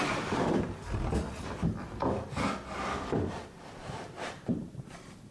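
A paulownia wood board is slid and scraped over wooden loft beams, followed by several knocks as it is pushed and settled into place. Its edges have just been sanded down so that it fits between the beams.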